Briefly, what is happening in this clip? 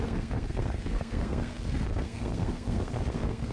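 3DR Solo quadcopter's electric motors and propellers running with a steady hum, recorded by the camera mounted on the drone, with wind buffeting the microphone.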